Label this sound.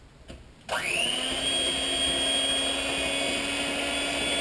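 hand mixer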